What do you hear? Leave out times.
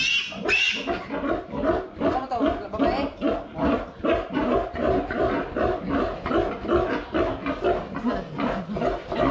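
A piglet squealing while it is held by its hind legs for castration.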